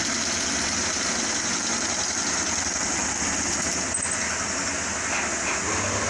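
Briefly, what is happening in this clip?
Small CNC lathe running: the spindle and pneumatic chuck spinning with a steady high whine while a tool cuts the workpiece.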